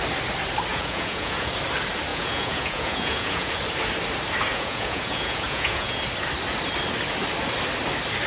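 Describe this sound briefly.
Crickets chirping in a steady chorus, a fast pulsing trill that never stops, over a faint even hiss.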